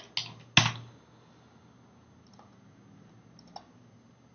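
A few sharp clicks of a computer mouse and keyboard, the loudest about a second in, followed by several faint scattered ticks.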